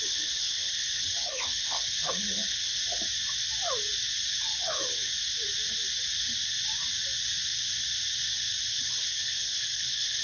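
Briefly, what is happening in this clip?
Steady, high-pitched chorus of insects.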